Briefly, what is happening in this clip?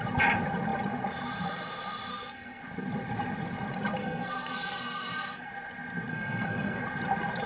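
Underwater recording of a diver's breathing.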